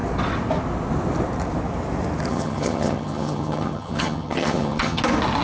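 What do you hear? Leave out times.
Skateboard wheels rolling on concrete, broken by sharp clacks of tails popping, trucks and boards striking a concrete ledge and landings, many times over.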